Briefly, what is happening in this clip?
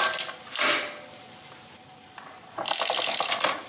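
Addo Model 2 mechanical adding machine worked by its main lever: a run of quick light clicks.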